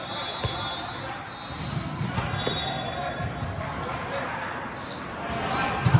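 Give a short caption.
Indoor volleyball play in a large gym: the ball struck and bouncing on the court.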